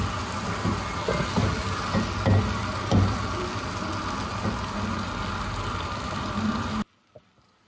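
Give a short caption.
Hot tomato-onion masala sizzling in a pot as marinated mutton is scraped in from a glass bowl with a wooden spatula, with a few sharp knocks of the spatula.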